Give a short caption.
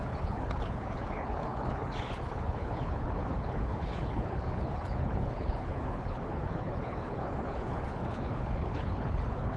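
Outdoor ambience at a bald eagle nest: a steady rushing hiss of wind or running water.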